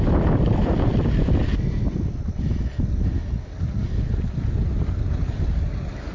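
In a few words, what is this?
bicycle riding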